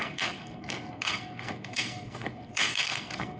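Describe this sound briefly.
Hands in thin plastic disposable gloves patting and pressing raw ground beef into a meatloaf.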